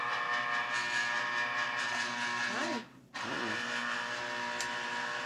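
Electric citrus juicer motor running as an orange half is pressed onto its reamer, a steady whir that cuts out about halfway through, starts again a moment later, and stops near the end.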